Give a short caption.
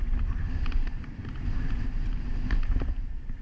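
Mountain bike descending fast on a dirt and loose-stone trail: heavy wind buffeting and low rumble on the microphone, with frequent clicks, knocks and rattles from the bike as its tyres run over stones and bumps.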